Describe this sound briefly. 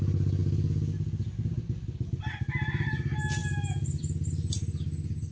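Grass being cut by hand in sharp strokes, with a rooster crowing a few times.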